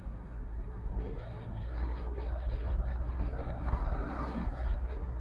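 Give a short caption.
Car engine and road noise heard from inside the cabin while driving, a steady low drone that shifts in pitch as the car speeds up and slows.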